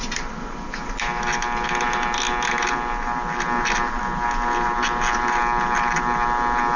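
Pistol-grip soldering gun clicking on about half a second in, then buzzing steadily with an electrical hum as it heats a bullet connector on a wire end, with small ticks of handling.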